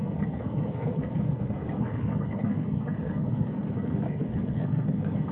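Aquarium pump or filter running, a steady low hum.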